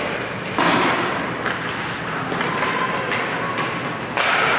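Ice hockey play in a rink: two loud bangs, about a second in and near the end, each followed by a short wash of noise, with lighter clacks between them.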